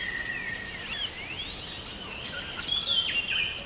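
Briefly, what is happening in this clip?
White-winged Swallow twittering: scattered short high chirps and little trills, over a steady high thin whine.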